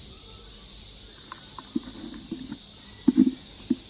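A clear plastic container and its lid being handled: a few light clicks and knocks, the sharpest near the end. Underneath is a steady high drone of insects.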